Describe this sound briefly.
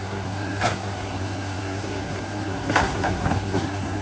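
Crawler excavator's diesel engine running steadily.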